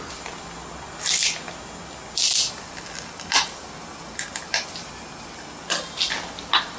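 Disposable plastic piping bag being squeezed as mousse is piped out: short, scattered crinkles and soft squishes, with one sharp click partway through.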